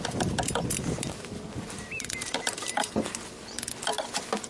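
Torque wrench ratcheting as spark plugs are tightened down, irregular metallic clicks in short runs, the loudest about four seconds in.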